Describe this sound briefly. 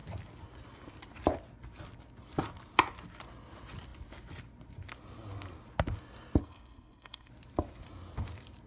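Wooden spoon stirring a thick cream-cheese, shredded chicken and cheddar mixture in a metal mixing bowl: irregular knocks and scrapes of the spoon against the bowl.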